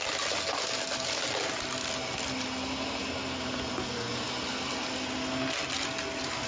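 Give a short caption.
Vacuum cleaner running steadily while it sucks up crunchy debris, which crackles and rattles in irregular bursts.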